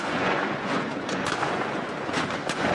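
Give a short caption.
Aerial firework shells bursting in a rapid, unbroken barrage.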